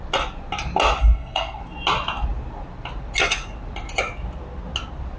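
Irregular sharp metallic clicks and taps, about a dozen, as a screwdriver works the drain screw in an industrial sewing machine's metal oil pan.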